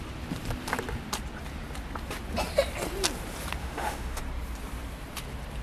Ecole élémentaire Pérey, Cronenbourg Ouest, Strasbourg, France - Schoolyard with buses passing
Schoolyard with some buses passing around in the afternoon
8 November 2016, 16:27